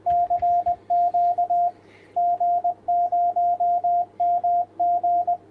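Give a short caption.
Morse code (CW) tone keyed in dots and dashes, in groups with short pauses between them, a ham radio sign-off. Under it runs a steady radio hiss and a low hum.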